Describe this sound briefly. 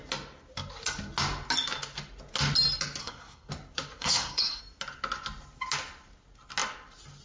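Screwdriver prying and tapping copper tube stubs out of the perforated steel end plate of an air-conditioner coil held in a bench vise: irregular metallic clinks, scrapes and short ringing taps as the copper is stripped from the coil for scrap.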